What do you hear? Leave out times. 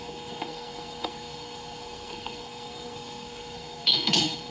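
A metal part being fitted and clamped in a three-jaw lathe chuck: scattered light metal clinks and knocks.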